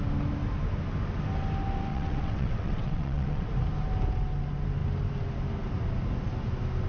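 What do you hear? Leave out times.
Inside a city bus on the move: a steady low drone of the drivetrain with road noise under it, and a faint whine that rises in pitch several times as the bus speeds up.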